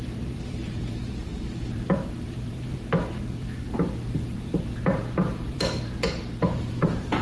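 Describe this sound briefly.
Spatula knocking and scraping against a frying pan while an egg omelet cooks.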